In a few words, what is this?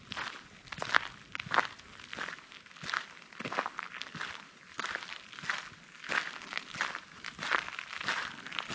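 footsteps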